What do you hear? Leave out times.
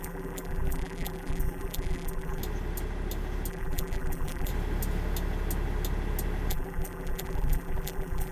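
Semi-truck diesel engine idling with a steady low hum under a rapid, even ticking like a flasher relay with the hazard lights on while parked on the shoulder.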